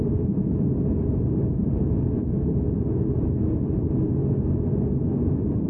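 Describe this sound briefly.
Seoul Metro 4000 series subway train, with GEC Alsthom GTO-VVVF control, running steadily at speed: a continuous rumble of wheels on rail.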